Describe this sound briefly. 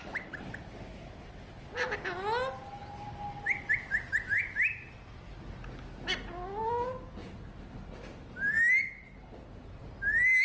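Alexandrine parakeets calling.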